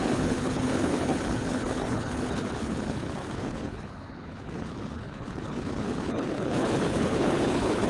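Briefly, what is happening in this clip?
Onboard audio from a small RC plane in flight.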